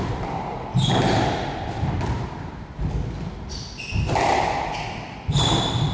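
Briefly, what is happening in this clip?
Squash rally.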